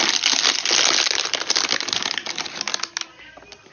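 Plastic packet of dog dental sticks crinkling loudly as it is handled and a chew stick is pulled out; the crinkling stops about three seconds in.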